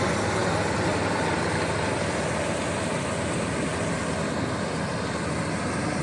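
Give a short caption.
Kubota DC-93 rice combine harvester running steadily under load as it cuts and threshes ripe rice: a loud, continuous engine and machinery noise.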